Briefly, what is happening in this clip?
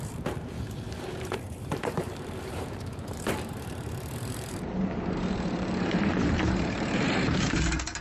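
BMX bike rolling on asphalt, with several sharp clacks and knocks from the tyres and frame as the bike is ridden and landed.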